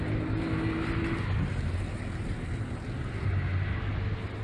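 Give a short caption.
Street traffic: car engines running close by, a steady low hum.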